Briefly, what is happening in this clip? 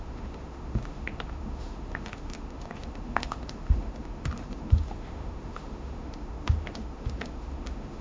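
Silicone spatula folding and scraping soft cream cheese in a glass bowl.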